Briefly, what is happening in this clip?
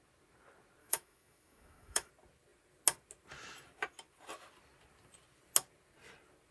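Small sharp clicks and taps of a flathead screwdriver tip working against a push-on spade terminal on a rocker switch, prying the terminal up. There are about eight clicks, irregularly spaced, with faint scraping between them.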